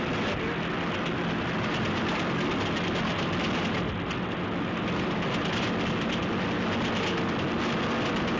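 Double-decker bus under way, heard from inside the upper deck: a loud, steady mix of engine drone and road noise with a low hum underneath.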